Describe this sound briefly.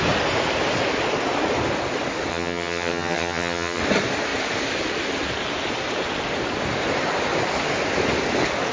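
Rough sea surging against a rocky shore.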